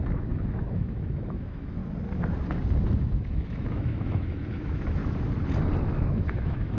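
Wind rumbling on the camera microphone over a Cube Fritzz mountain bike rolling fast down a dirt and gravel trail, its tyres crunching over loose stones, with scattered clicks and rattles from the bike over bumps.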